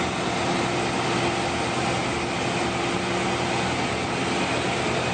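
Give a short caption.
Car ferry's engines running steadily under way: a constant drone with a steady hum and a wash of noise, unchanging throughout.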